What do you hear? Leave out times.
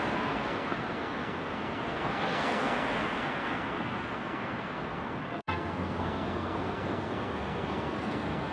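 Road traffic.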